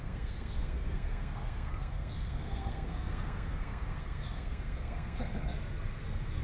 YiJiang Park, Taipei City - Sitting in the park
Sitting in the park, Traffic Sound
Please turn up the volume
Binaural recordings, Zoom H4n+ Soundman OKM II
Zhongshan District, Taipei City, Taiwan, 17 February, ~16:00